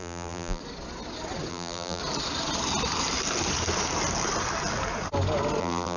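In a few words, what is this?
voices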